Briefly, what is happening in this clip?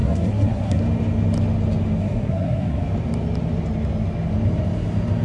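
Bus engine and drivetrain heard from inside the passenger saloon as the bus drives along, running steadily, with the engine note rising and falling a few times as it accelerates and changes gear.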